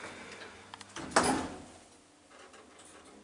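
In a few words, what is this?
elevator door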